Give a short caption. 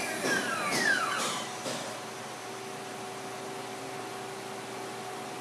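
Star SR-16 CNC Swiss-type lathe running with a steady machine hum.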